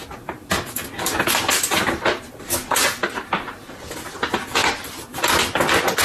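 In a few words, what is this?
gift bag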